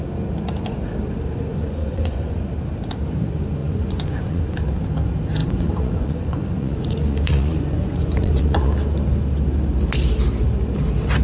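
Computer mouse clicks, a dozen or so single clicks at irregular intervals, over a faint low hum.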